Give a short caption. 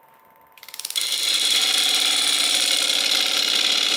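Hurricane carbide roughing tool cutting the outside of a spinning wooden bowl blank on a Robust American Beauty lathe.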